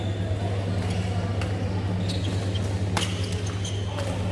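Badminton rackets striking a shuttlecock during a rally: several sharp cracks, the loudest about three seconds in, over a steady low hum.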